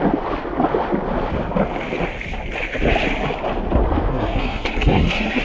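Feet splashing through ankle-deep seawater over rock in irregular heavier steps, with wind buffeting the microphone.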